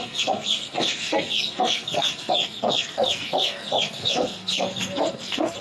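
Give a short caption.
A brood of chicks peeping continuously in rapid high chirps while the mother hen clucks steadily among them. Several longer, louder chicken calls stand out.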